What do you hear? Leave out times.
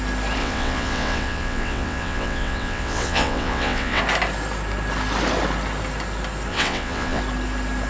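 Radio-controlled model excavator's electric motors whirring in a steady hum that stops and starts as the arm works, with a few sharp clicks and clanks of metal and chain.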